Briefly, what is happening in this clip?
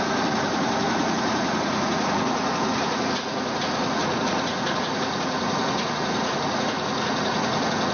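Antique WWII high-pressure torpedo/dive air compressor running steadily, driven by its V8 engine.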